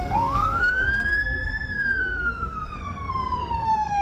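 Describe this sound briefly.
Fire truck sirens with truck engine rumble underneath.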